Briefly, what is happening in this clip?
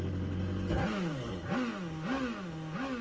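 Kawasaki STX-15F jet ski's four-cylinder four-stroke engine idling on a garden-hose water supply.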